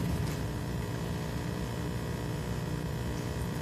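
Room tone in a lecture hall: a steady low electrical hum with a faint hiss, picked up through the sound system, with no distinct events.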